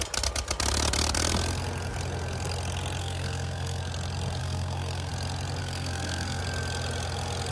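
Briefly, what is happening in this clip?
A 1949 Farmall M tractor's four-cylinder engine running steadily with a low hum, heard in several short clips that change abruptly.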